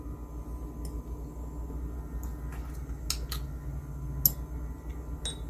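Low steady electrical hum with a few faint, sharp clicks and taps scattered through it, the sharpest about four seconds in.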